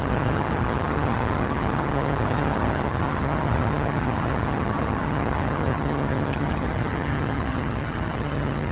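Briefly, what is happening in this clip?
Road traffic on a city street: cars driving past.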